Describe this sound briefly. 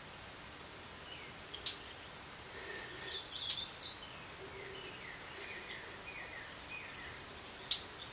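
Small birds chirping faintly: about eight sharp, very high chips scattered through, with short runs of quick descending twittering notes between them, over a soft steady hiss.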